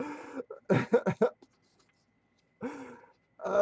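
A man's voice making short breathy outbursts, like coughs or chuckles, in amazed reaction. Near the end comes a loud, long drawn-out exclamation.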